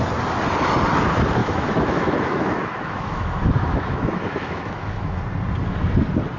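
Wind buffeting the microphone: a rough, irregular low rumble, with a swell of rushing noise about half a second in.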